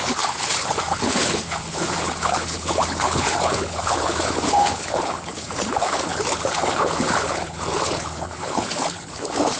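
Shallow stream water trickling, with irregular splashing and sloshing of feet wading through it.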